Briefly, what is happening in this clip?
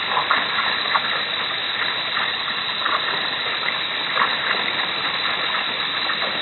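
Steady hiss of night-time outdoor ambience through a low-quality outdoor camera microphone, with scattered faint clicks and ticks.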